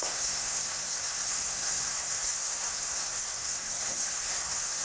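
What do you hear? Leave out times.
Chopped jaggery tipped into a hot kadhai sets off a sudden, steady sizzle that slowly eases as it starts to melt into syrup.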